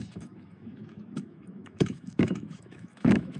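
MGP stunt scooter's wheels and aluminium deck knocking on plywood boards during a 90-degree trick: three sharp clacks in the second half, the last and loudest near the end as the scooter lands.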